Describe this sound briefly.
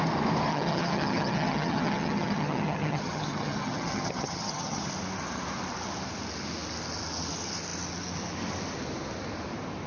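Steady city street traffic.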